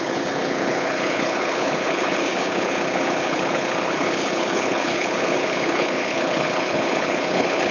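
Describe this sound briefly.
UTV engine running at a steady, even speed while the vehicle drives slowly, a constant hum with several unchanging tones.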